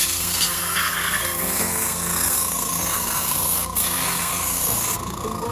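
Central Pneumatic airbrush spraying leather dye: a steady hiss of compressed air and atomised dye that starts at once, eases off about five seconds in and carries on more faintly.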